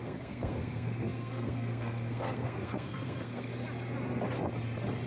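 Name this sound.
excavator engine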